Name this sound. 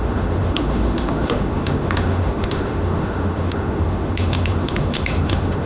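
clicks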